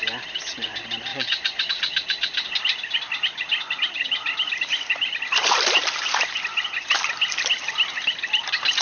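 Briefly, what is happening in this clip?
Insects calling: rapid, evenly pulsed chirping trills over a steady high-pitched whine.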